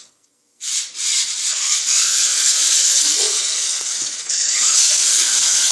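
Toy radio-controlled monster truck's electric motor and gears whirring as it drives across a tile floor: a short burst at the start, then a steady run from about half a second in that dies away at the end.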